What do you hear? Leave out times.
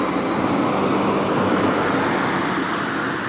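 A road vehicle passing.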